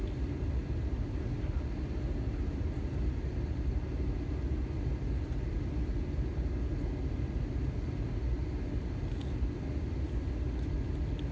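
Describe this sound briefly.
Airbus A320 cabin noise in flight: a steady low rumble of engines and airflow heard from a window seat over the wing.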